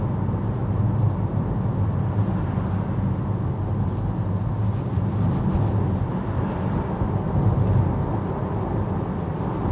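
Steady low road and tyre rumble inside the cabin of an electric Tesla Model 3 on 20-inch wheels, cruising at around 25 mph with no engine note.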